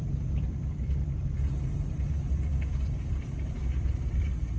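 Steady low rumble of a pickup truck's engine and drivetrain heard from inside the cab as it moves slowly while towing a travel trailer.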